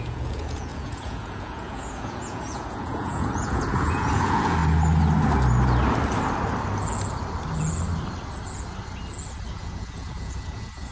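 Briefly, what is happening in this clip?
A car passes on the street.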